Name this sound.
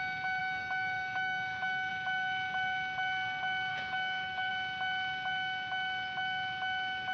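crossing bell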